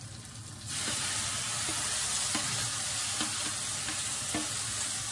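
Chopped carrots, capsicum and tomatoes tipped into a kadhai of hot oil and onions start sizzling loudly about a second in, the hiss holding steady as they are stirred, with a few light knocks of the utensil against the pan.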